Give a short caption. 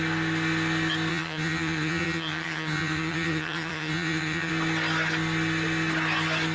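Circular table saw running with its blade spinning free, no wood in the cut.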